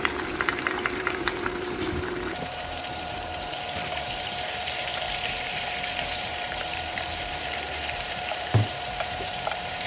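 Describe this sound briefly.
Chicken wings frying in hot oil in a stainless steel pan.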